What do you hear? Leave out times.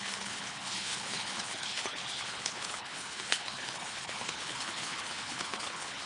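Steady rain falling.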